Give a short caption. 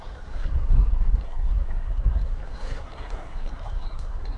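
River water swirling and lapping around a wading angler's legs.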